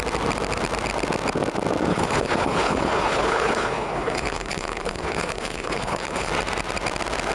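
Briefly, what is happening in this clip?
Muffled car noise heard from inside a moving car's cabin.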